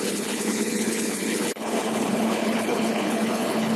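Mini dal mill running: a steady mechanical hum with a wide hiss from its motors and moving grain. The sound drops out for an instant about halfway through, then carries on the same.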